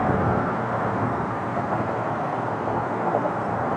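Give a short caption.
Boeing 777 airliner on final approach, its jet engines heard from the ground as a steady, even rushing noise.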